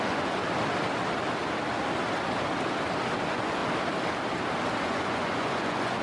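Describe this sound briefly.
Heavy rain falling on rainforest foliage: a loud, steady rushing hiss with no breaks.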